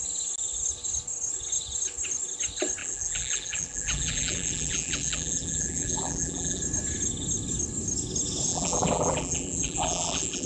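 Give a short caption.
Egyptian goose bathing, splashing in shallow water, over a steady high-pitched insect drone and scattered bird calls.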